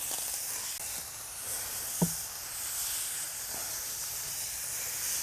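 Foam cannon on a garden hose spraying water onto a dog's coat, a steady hiss that swells about half a second in. One short knock about two and a half seconds in.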